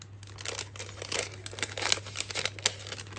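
Paper packets and wrapping rustling and crinkling as they are handled, a run of short crackles that dies away near the end.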